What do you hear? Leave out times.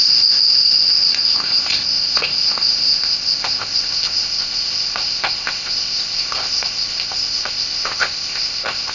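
Night insects calling in a steady, high-pitched trill that pulses rapidly, with scattered light clicks and knocks from cooking things being handled.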